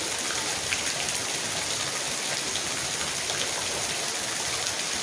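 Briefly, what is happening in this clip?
Steady rain falling on puddles and wet gravel, with a small stream of runoff water splashing continuously into a puddle.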